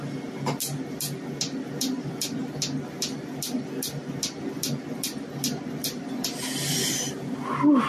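Q-switched Nd:YAG laser firing pulses onto tattooed skin: a rapid series of sharp snaps, about four a second, that stops about six seconds in. A brief hiss follows, then a short vocal sound near the end.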